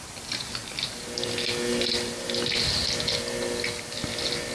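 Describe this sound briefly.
A Shih Tzu chewing a meat treat wrapped around a rawhide stick: soft, irregular clicks and crunches of its teeth working on the tough chew.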